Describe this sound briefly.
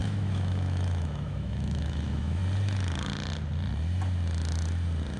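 Suzuki Grand Vitara's 2.7 V6 engine revving up and down over and over as the vehicle is driven hard.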